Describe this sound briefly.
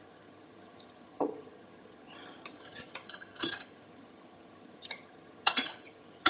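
Metal spoon and fork clinking and scraping against a plate, in many irregular sharp clicks with short pauses between. A few strikes ring briefly.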